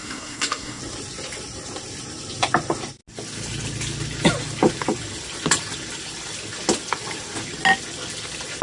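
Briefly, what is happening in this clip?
Tableware clicking during a meal: chopsticks and a plastic rice paddle tapping and scraping against ceramic rice bowls in scattered, irregular clicks.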